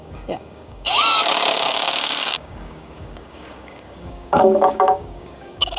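Power drill driving a screw into the wooden frame: the motor winds up with a rising whine about a second in, then runs loud for about a second and a half and stops.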